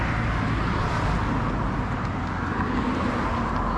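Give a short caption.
A car driving past on the street.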